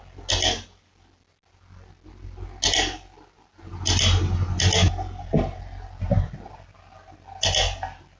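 Computer mouse clicking about seven times at uneven intervals, several clicks heard as a quick double tick of press and release, while selecting drawing tools and placing points.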